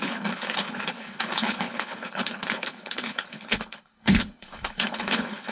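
Plastic poly vapor barrier sheeting crinkling and crackling as it is pulled and pressed up against the rafters, with one sharp hammer blow about three and a half seconds in as it is nailed in place.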